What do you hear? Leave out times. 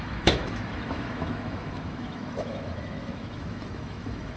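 Steady low rumble of outdoor background noise, like distant traffic.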